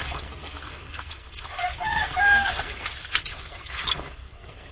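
A rooster crowing once, about two seconds in, a short call in a few held notes.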